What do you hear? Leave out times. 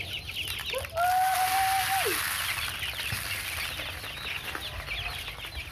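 A flock of young chicks peeping constantly in quick, high chirps as they feed.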